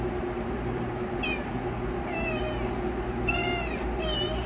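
Kitten mewing about four times, short high-pitched mews, over a steady low hum.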